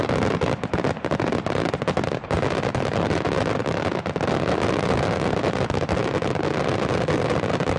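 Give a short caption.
Aerial firework shells bursting in rapid, unbroken succession: a dense, continuous run of bangs with no pause.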